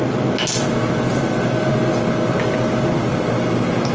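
Steady low hum of room ventilation, like an air conditioner or fan, with one light click about half a second in and a couple of fainter ticks later as small objects are handled.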